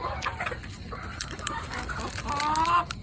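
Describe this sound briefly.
Chickens clucking and calling over and over, a few calls held longer, with sharp clicks and cracks now and then that are the loudest sounds.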